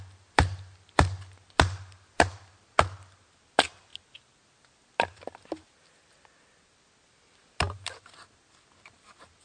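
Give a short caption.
A golok machete chopping into a wooden stake against a log, sharpening it to a point. First a quick run of rapid strokes.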